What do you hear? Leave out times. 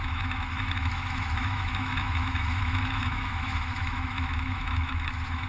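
Steady rush and rumble of airflow over a GoPro mounted on top of an RC glider's fuselage in flight.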